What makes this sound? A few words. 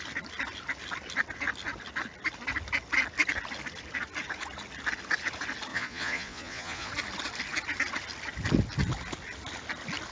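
duck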